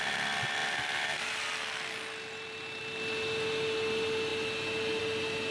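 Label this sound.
dust extractor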